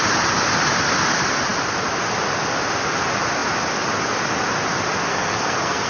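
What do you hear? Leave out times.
Swollen Parramatta River floodwater rushing steadily over the weir and washing across the flooded wharf, a continuous hiss and rush of falling water.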